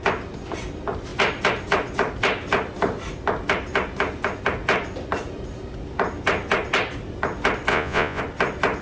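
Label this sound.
knife chopping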